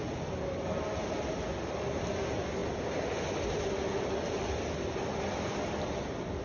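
Steady roar of an indoor swimming pool hall, ventilation and water noise, with a swimmer's freestyle strokes splashing in the water.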